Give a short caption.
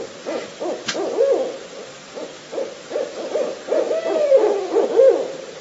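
Barred owls calling.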